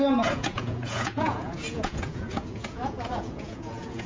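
A knife knocking on a wooden log chopping block as a leather jacket fish is cut, in scattered strokes, the loudest about two seconds in. A voice is heard briefly at the start.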